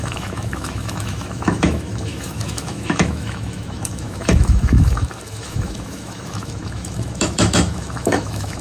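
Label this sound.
simmering curry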